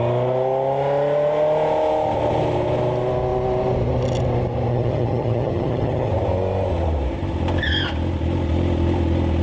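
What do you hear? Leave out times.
Suzuki sport motorcycle engine accelerating up through the gears. Its pitch climbs, drops at each upshift and holds steady between shifts.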